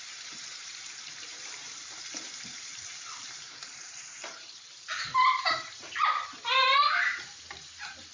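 Chopped tomatoes and garlic cloves sizzling steadily in hot oil in a nonstick pan, with a spatula stirring and clicking against the pan near the end. From about five seconds in, a voice makes a few short pitched sounds that rise and fall, louder than the sizzling.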